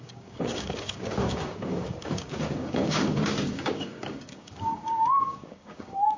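Rustling and rubbing as the camera is handled against clothing, then two short whistled notes near the end: the first wavers and rises, the second is shorter and lower.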